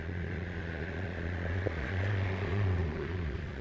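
A motor vehicle's engine running nearby, a steady low hum that grows louder in the middle and eases off near the end.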